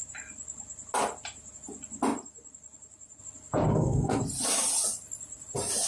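Two sharp metal clinks, then a metal spatula scraping and stirring in a metal kadhai where roti pieces and vegetables are being stir-fried, in two noisy bursts of stirring.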